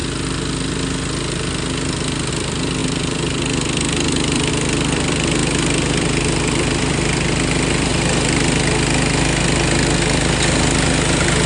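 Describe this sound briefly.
Cub Cadet 760 ES 33-inch walk-behind mower running steadily as it cuts grass, growing gradually louder as it comes closer.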